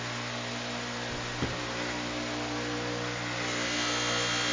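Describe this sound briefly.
Extremely fine steel wool wet with mineral spirits scrubbed rapidly back and forth by hand over a rusty straight razor blade, taking off the rust.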